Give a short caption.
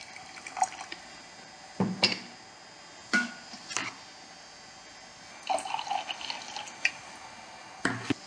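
Cups and a glass teapot handled on a table: several separate clinks and knocks as they are picked up and set down, with tea poured into a small cup.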